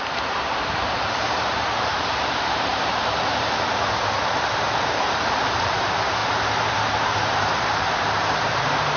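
Steady rushing of water flowing through a creek tailwater, with a faint low hum underneath.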